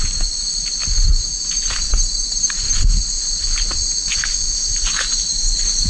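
A steady, high-pitched chorus of night insects, with footsteps and rustling through undergrowth giving soft thuds about once a second.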